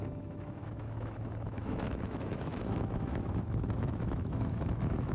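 Motorcycle engine running at road speed with wind rushing over the microphone, getting louder about one and a half seconds in.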